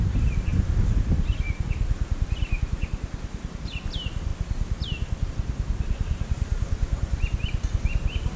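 Spinning reel cranked steadily on a lure retrieve, a low, fast, even whirr close to the microphone. Small birds chirp throughout, with two sharp descending whistles about three and a half and four and a half seconds in.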